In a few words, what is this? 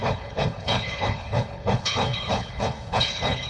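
locomotive bell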